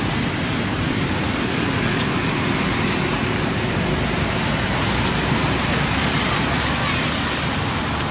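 Steady low rumbling noise without a clear rhythm or pitch.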